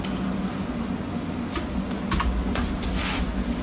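Computer keyboard keys clicking a few scattered times, with a short scratchy rustle about three seconds in.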